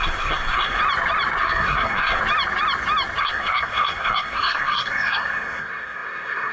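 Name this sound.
gull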